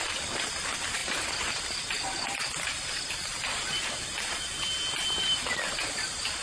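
Forest undergrowth ambience: scattered light crackles and clicks, like leaves and twigs being brushed or stepped on, with a short cluster of sharper clicks about two and a half seconds in. A thin high steady tone is held for about two seconds in the second half.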